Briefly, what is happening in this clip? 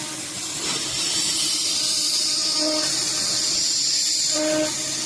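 A PrintNC Pro CNC router milling 6061 aluminium with an end mill: a steady spindle whine over the high hiss of the cut.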